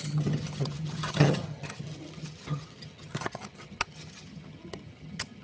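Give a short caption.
Gerbils scrabbling and rustling in a wire cage, with small clicks and taps against the metal bars.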